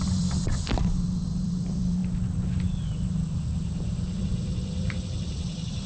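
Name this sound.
meter handling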